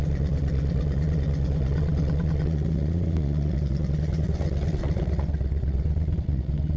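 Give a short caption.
Motorcycle engine running close to the microphone.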